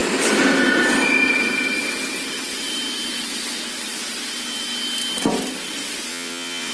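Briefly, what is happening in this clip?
KAIBO CNC DC-1317 double-column engraving and milling machine running: a steady mechanical hum with a high whine that comes and goes.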